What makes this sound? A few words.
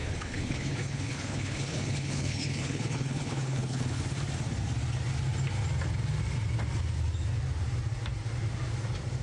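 vehicle engine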